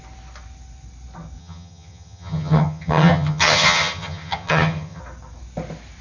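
Sheet copper being handled and slid on the bed of a foot-operated squaring shear: a cluster of scraping, rattling metal clanks from about two and a half to five seconds in, ending with one sharp knock.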